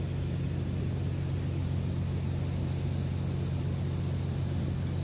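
Steady low machinery drone, an engine or generator running at an even speed.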